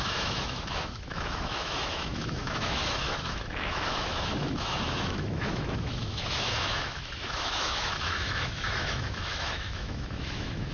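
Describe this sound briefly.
Steady wind rumble on an action camera's microphone as the skier runs down a groomed piste. Over it.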